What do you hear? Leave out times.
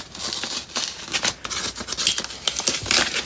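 Packaging being handled: irregular crinkling and rustling.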